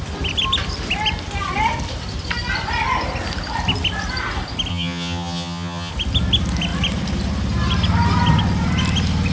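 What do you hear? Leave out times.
Ducklings peeping: many short, high chirps, scattered and overlapping throughout.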